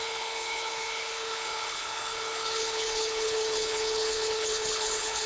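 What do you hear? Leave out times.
Hanging flex-shaft rotary tool switched on, spinning up to a steady whine.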